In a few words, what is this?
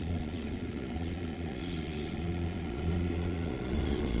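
boat motor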